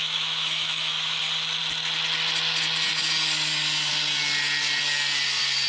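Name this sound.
angle grinder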